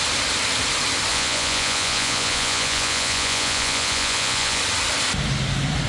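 Heavy rain pouring, a steady hiss; near the end it cuts to a lower rumble with less hiss.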